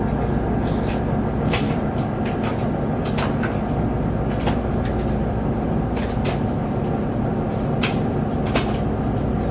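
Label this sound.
egg peeling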